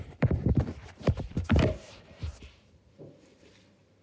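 Clear purple slime slapped and pressed by hand against a wooden floor: a quick run of sharp slaps in the first two seconds, then a few softer ones.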